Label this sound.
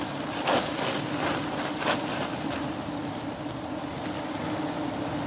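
bee swarm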